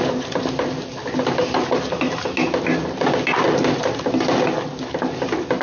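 Wooden spatula stirring and scraping a thick onion-tomato masala around a non-stick kadai, with irregular scrapes and light knocks against the pan as freshly added spice powders are worked in over a faint sizzle.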